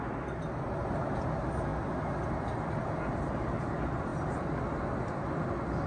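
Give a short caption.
Steady cabin noise of a Boeing 777 airliner in cruise: an even rush of airflow and engine noise heard inside the cabin, unchanging throughout.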